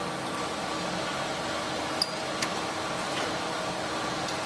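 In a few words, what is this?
machinery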